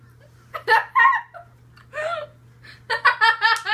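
Girls giggling in bursts: a short burst about a second in, a brief one around two seconds, and a run of quick pulsing giggles near the end.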